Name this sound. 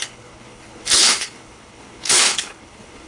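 airsoft revolver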